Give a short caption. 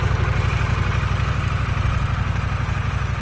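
Harley-Davidson CVO Pan America's Revolution Max 1250 V-twin engine idling steadily.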